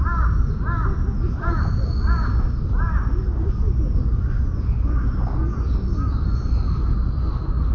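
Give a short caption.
Crows cawing in three runs of several caws each.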